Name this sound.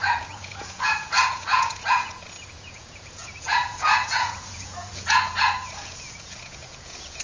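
puppy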